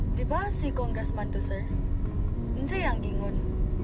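Steady low rumble of a moving car's engine and road noise heard inside the cabin.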